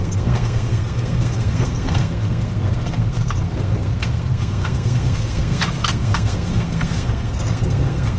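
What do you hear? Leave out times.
Steady low rumble of a passenger coach running on the rails, heard inside the car, with scattered clicks and rattles from the wheels and car body.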